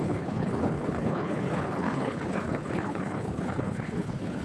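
Motorcycle engine running steadily at low speed while the bike rides over a rough, stony road, its choppy low engine note mixed with road noise.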